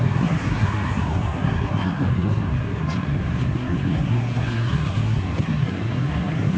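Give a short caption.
Boeing 737-800 airliner's CFM56-7B jet engines passing overhead: a steady, low rumbling roar that swells and eases slightly, with a few slow sliding pitches.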